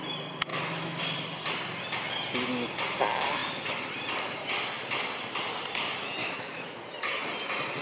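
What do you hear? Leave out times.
Outdoor ambience with many irregular soft clicks and ticks and faint voices in the background.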